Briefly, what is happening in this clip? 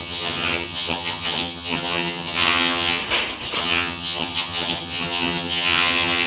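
Brother AML-430H automatic multiple-label sewing machine running.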